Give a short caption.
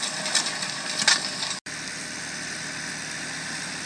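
Massey Ferguson tractor engine running under load as it pulls a six-furrow Overum reversible plough, with a crackle of stubble and soil being turned.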